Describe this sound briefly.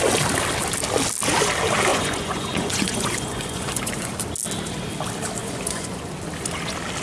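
A wet nylon cast net being handled while the catch is picked out of it, with trickling water and scattered sharp clicks and ticks.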